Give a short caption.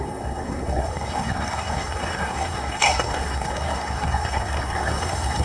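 Spicy broth at a rolling boil in an aluminium pot on the stove, bubbling steadily.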